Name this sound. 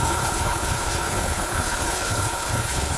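spray gun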